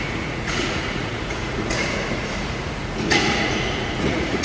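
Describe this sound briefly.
Badminton rackets striking a shuttlecock during a rally.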